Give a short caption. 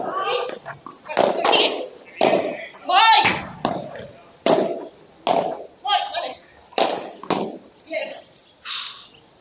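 Padel rally.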